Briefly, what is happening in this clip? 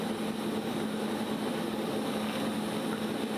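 TIG welding arc running steadily while brazing cast iron with aluminum bronze filler rod: a continuous, even buzzing hiss with a steady low hum, unchanged throughout.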